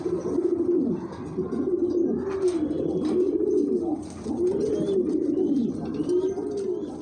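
Domestic pigeons cooing over and over, one rising-and-falling coo after another about once a second, several birds overlapping.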